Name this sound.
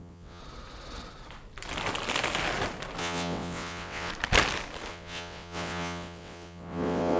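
plastic bag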